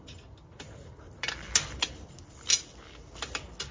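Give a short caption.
Page wire fencing being handled and tied to the posts: runs of crisp metallic clicks and rattles from the wire.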